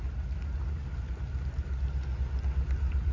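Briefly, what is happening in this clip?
Distant low rumble of two T-class diesel-electric locomotives approaching, growing slowly louder, with light rain and a few faint raindrop ticks.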